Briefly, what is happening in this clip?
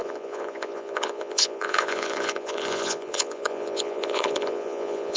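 Scattered sharp clicks and taps with short bouts of scraping: small laptop parts being handled and seated in an open plastic-and-metal laptop chassis, over a faint steady hum.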